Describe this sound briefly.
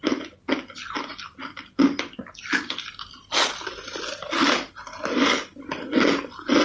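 Crushed ice being bitten and chewed.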